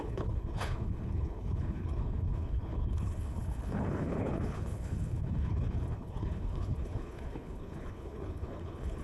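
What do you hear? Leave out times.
A Cube Cross Race Pro gravel bike rolling along paved paths.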